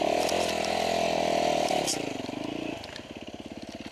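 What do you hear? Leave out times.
Off-road dirt bike engine running on a muddy trail, revving up and easing off in turn.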